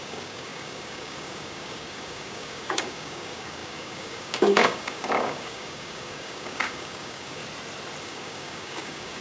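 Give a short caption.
A few sharp knocks of hardware and hand tools handled on the wooden frame.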